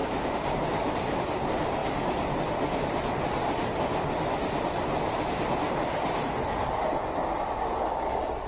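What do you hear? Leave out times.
Vande Bharat Express electric multiple unit running through a station at speed.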